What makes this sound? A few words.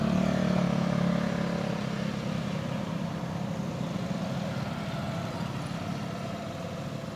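vehicle engine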